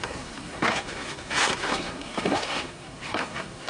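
Sheets of paper rustling as drawings in a large portfolio are handled and turned over: several short rustles, the loudest about one and a half seconds in.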